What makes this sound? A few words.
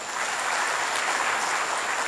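applause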